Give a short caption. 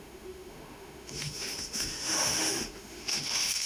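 Crinkly rustling of an aluminium foil cake tray being handled and turned on the table.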